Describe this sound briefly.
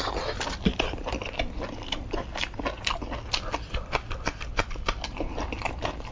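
Close-miked eating sounds: a person chewing chicken curry and puri, with constant wet mouth smacks and sharp clicks.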